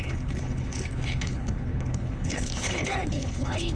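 Keys jangling and a padlock being unlocked and removed from a semi-trailer's rear door latch, with a few sharp metallic clicks, over a steady low hum.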